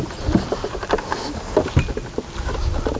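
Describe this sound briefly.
Scattered knocks and handling sounds in a fishing boat while a hooked muskie is played.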